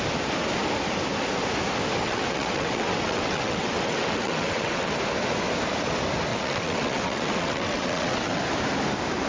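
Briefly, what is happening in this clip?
A waterfall's water rushing, a steady even roar of falling water with no let-up.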